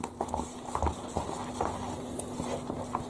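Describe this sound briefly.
Scattered light taps and clicks as a small packet of seaweed and sesame seed flakes is tapped and shaken over a paper instant-noodle cup, with a faint steady hum underneath.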